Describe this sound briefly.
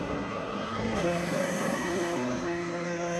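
Hydraulic metal-chip briquetting press running, its pump giving a steady mechanical hum.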